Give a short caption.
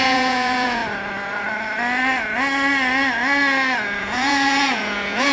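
Glow-fuel (nitro) engine of a Hot Bodies Lightning GT radio-controlled car, revving up and down over and over as the car is driven, accelerating and backing off.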